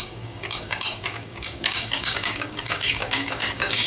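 Wire whisk beating thick besan (gram-flour) batter in a glass bowl, its wires ticking against the glass in a quick, irregular run of clicks, several a second. The batter is being beaten until it turns light.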